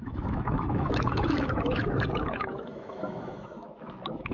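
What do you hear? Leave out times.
Scuba diver breathing through a regulator underwater.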